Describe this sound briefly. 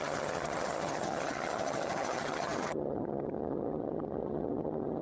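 Bell 206 JetRanger helicopter hovering low, its turbine and rotors running steadily.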